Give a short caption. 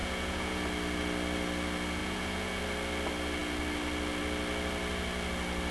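Low, steady electrical hum with hiss, and a few faint ticks.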